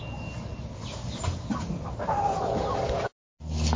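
Hen clucking softly, with a drawn-out low call about two seconds in. The sound breaks off briefly, then a steady low hum with a few sharp ticks comes in near the end.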